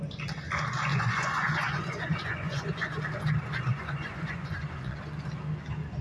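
Audience applauding in a large hall. The clapping swells about half a second in, is strongest over the next second or so, then slowly dies away.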